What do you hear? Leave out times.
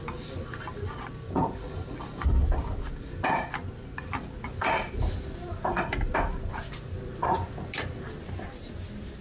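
Wooden chopsticks clicking and scraping against a small nonstick frying pan, a dozen or so light irregular taps as kitchen paper held in the chopsticks wipes the pan's rim.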